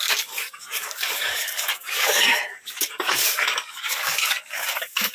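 A person breathing hard, in rushes, with scuffs and knocks of hands and feet on rock while clambering through a narrow cave passage.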